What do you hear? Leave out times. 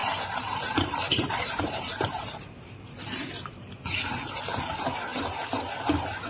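Steel ladle stirring and mashing cooked toor dal and spinach in a pressure cooker pot, scraping against the pot.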